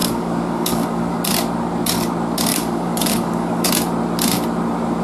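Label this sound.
rotary switch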